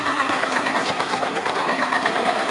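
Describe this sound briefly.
1996 Scania CN113ALB articulated city bus heard from inside: its engine runs and pulls away, the note rising and falling through the gears.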